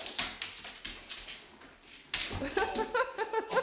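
Dog's claws clicking and scrabbling on a hardwood floor as it jumps about, then, about two seconds in, louder high-pitched excited whining that rises and falls.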